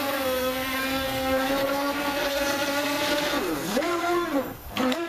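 Brushless electric RC speed boat running at speed, its motor and prop giving a steady high whine. Near the end the whine drops and climbs back up twice as the boat spins out on churned, aerated water where the prop loses its grip.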